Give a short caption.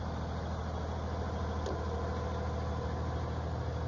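2003 International 9400i Eagle truck tractor's diesel engine idling steadily.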